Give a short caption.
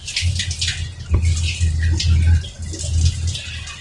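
Water running and splashing, with irregular drips and splatters, over a low hum that comes and goes.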